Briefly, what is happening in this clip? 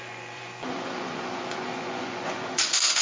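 Electric arc welder tacking a stainless steel exhaust header pipe.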